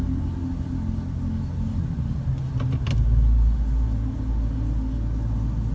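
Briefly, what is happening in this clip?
A car being driven: a steady low rumble of engine and tyre noise that swells and eases.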